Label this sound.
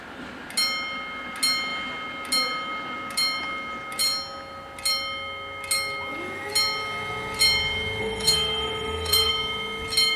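level crossing bells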